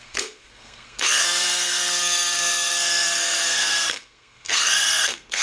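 A couple of sharp clicks as the battery pack is pushed onto a Makita cordless drill, then the drill's motor winds up to speed and runs steadily for about three seconds, followed by two short trigger bursts. The drill is running on an 18 V BL1830 lithium-ion battery just recharged on an alternative charger, showing the battery works.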